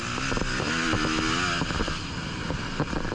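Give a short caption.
Honda 250 motocross bike's engine revving hard and easing off over and over as it is ridden round a dirt track, its pitch climbing and dropping with each throttle and gear change, heard close up from the bike's own onboard camera.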